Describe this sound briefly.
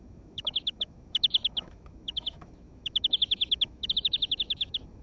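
European greenfinch singing.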